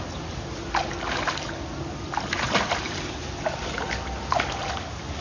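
Water splashing and dripping as a cast net is hauled in by its rope through pond water: a string of short, sharp splashes and plinks between about one and five seconds in.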